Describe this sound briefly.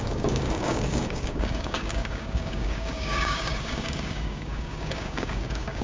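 PC power cables being handled and bundled with plastic zip ties: faint rustling and scattered small clicks of cable and tie.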